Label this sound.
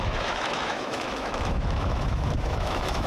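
utility cart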